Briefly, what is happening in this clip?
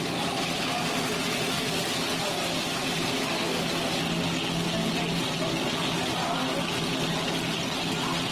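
Grouper fillet sizzling in hot oil in a frying pan, a steady frying hiss.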